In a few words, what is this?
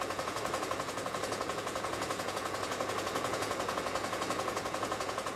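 film projector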